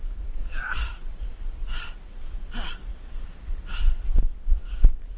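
A runner's heavy breathing, gasping about once a second, with wind rumbling on the microphone. Footfalls thud several times near the end.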